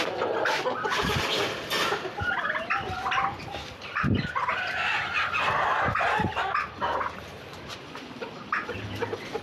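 Turkeys clucking and giving wavering calls while being chased and caught by hand, with scuffling and several sharp knocks on the hard floor. The calling dies down over the last few seconds.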